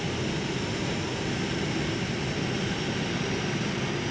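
Multi-engine modified pulling tractor's engines running at a steady, loud idle, with no revving.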